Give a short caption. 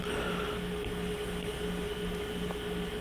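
Steady low electrical hum with a faint pulsing buzz under it, and a few soft taps of a stylus on a tablet screen.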